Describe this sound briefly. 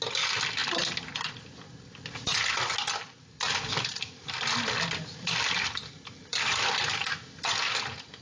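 Metal spatula scraping and clanking against a wok as mussels in their shells and corn pieces are stirred.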